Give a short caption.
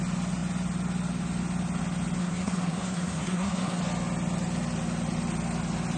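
Caterpillar 518 wheeled skidder's diesel engine running with a steady, strong drone.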